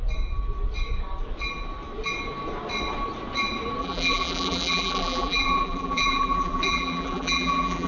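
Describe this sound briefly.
Metra double-deck commuter train arriving at a station platform.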